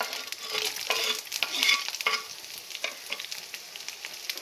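Sliced onion dropped into hot oil in a frying pan, sizzling and crackling. The crackle is thickest for the first two seconds or so and then thins to a lighter sizzle.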